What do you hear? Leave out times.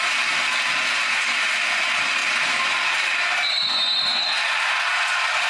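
Dense, steady din of a basketball crowd in a packed hall.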